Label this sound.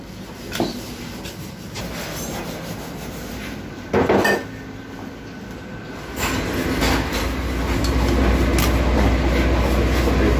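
hand tools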